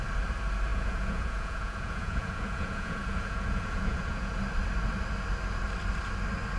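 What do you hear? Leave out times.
A motor boat's engine running steadily under way, a constant drone with a steady higher tone above it, along with the rush of water against the hull.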